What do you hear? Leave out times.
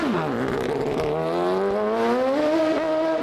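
Racing car engines revving hard at a hillclimb start line, the pitch climbing, holding and dropping again and again as the cars are held on launch control and pull away.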